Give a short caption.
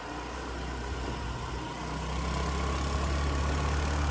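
Motor scooter riding along a road: its small engine running steadily under a rush of wind noise on the microphone.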